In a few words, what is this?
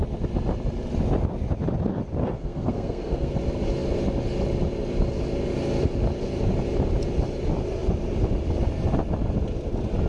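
motorcycle engine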